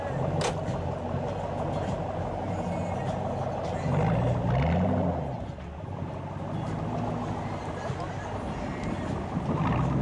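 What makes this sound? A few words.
car engine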